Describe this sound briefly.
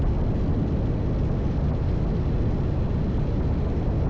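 Motorcycle engine running steadily at a cruise, with a constant low drone and the rush of wind and road noise as heard from on the bike.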